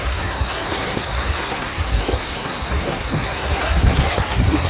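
River water running around a drifting bamboo raft, a soft, even rush.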